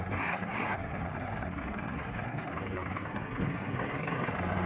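Diesel tractor engine running with a steady low rumble that grows a little louder near the end, during a push start of a tractor that will only start by being pushed.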